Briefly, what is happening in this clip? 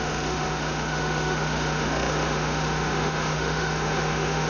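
Small gas engine of a County Line hydraulic log splitter running steadily.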